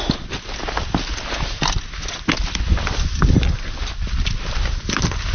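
Footsteps and hand-holds scrambling over loose summit rock: irregular knocks and scrapes of rock underfoot, over a low rumble of wind on the microphone.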